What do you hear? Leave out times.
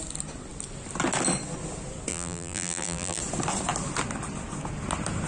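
Paper rustling and crinkling, with scattered irregular clicks and taps of plastic marker pens being picked up and handled.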